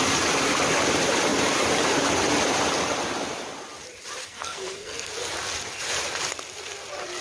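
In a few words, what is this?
stream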